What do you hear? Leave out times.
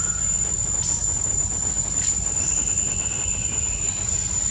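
Outdoor forest ambience: an insect trilling steadily at a single high pitch, with scattered short bird calls and a steady low rumble underneath.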